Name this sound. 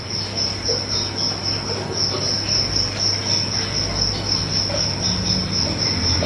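cricket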